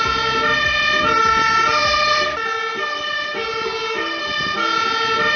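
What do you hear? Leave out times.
Fire engine's two-tone siren, alternating steadily between a high and a low note.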